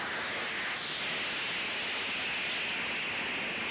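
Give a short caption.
Marble-sized hail pounding a bare tin roof with its insulation stripped out.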